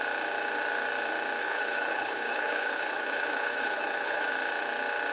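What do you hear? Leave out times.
Drill press motor running at a steady speed, a constant mechanical whine with no change in load or speed.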